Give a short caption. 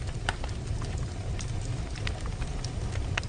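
Wood fire in a fireplace crackling with many short pops over a steady low rumble.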